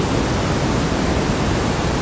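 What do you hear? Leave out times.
Steady, even hiss of room tone and microphone noise, with no distinct event standing out.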